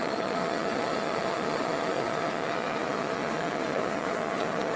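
Forklift running steadily, a mechanical hum with a faint steady whine, as it holds and lowers a heavy milling machine; one small knock about four seconds in.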